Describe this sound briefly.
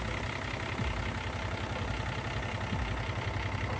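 Hino heavy truck's turbocharged diesel engine idling steadily with an even, fast low beat, heard close up in the open engine bay.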